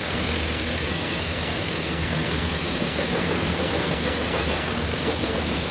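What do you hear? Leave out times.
Compressed-air gravity-feed paint spray gun hissing steadily as it atomises paint onto car body panels.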